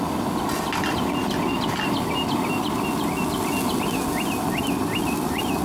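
Diced onions sautéing in a stainless steel pan on a portable gas burner: a steady low rush, with a couple of clicks of the spatula against the pan. A bird sings a run of short rising chirps, about two a second, through the middle.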